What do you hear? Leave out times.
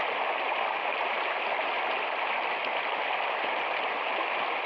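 Shallow stream running over rocks, with water spilling over a boulder into a pool: a steady, even rush of water.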